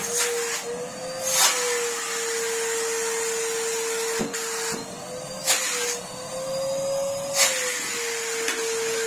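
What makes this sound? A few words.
vacuum cleaner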